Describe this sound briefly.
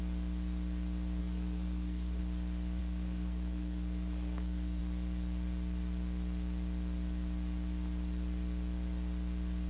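Steady electrical mains hum with a faint hiss, unchanging throughout: the background noise of an otherwise silent soundtrack.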